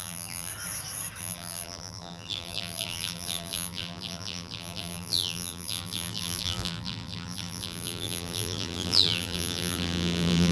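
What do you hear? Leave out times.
Nestling songbirds begging with a few short, thin chirps scattered through, over a steady, high-pitched insect trill.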